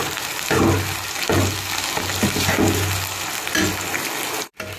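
Thick ground tomato masala sizzling in oil in a kadai, with no water added yet, while a spatula scrapes and stirs through it several times.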